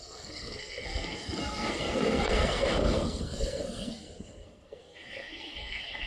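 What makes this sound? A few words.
wind noise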